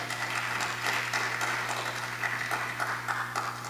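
Congregation applauding, the clapping dying away near the end.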